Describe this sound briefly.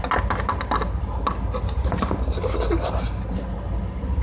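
Plastic toy figurines being handled and set down on a plastic playset.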